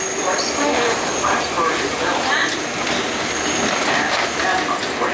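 New York City subway train running on elevated track, heard from inside the car: a steady running noise with a thin steady tone over it. People's voices talk over it through the middle.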